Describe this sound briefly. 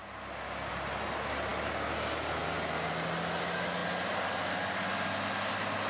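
Coach bus on the road: its engine running low and steady under heavy tyre and road noise.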